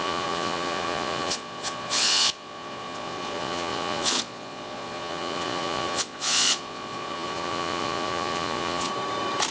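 Cordless drill-driver backing screws out of the power supplies' sheet-metal mounting tray in several short bursts, the longest about half a second, over a steady background hum.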